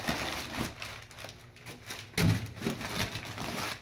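Crumpled brown kraft packing paper rustling and crinkling as hands dig through it and pull it out of a cardboard box, with one sharper crackle about two and a half seconds in.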